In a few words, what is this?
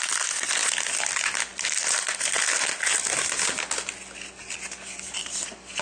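card pack wrapper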